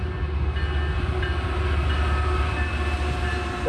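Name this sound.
train horn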